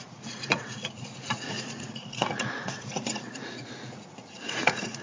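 Split firewood being fed by hand into a small steam boiler's firebox, the pieces knocking and clinking against the metal firehole and the wood already burning inside. The knocks come irregularly, a handful of them, with a louder cluster near the end.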